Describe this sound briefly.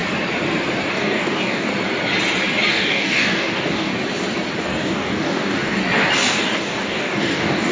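Heavy diesel truck engine running steadily.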